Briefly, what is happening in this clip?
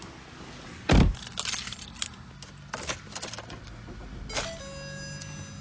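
Keys jangling and clicking.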